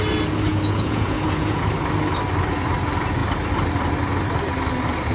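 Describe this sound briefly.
Diesel engine of a JCB backhoe loader running steadily.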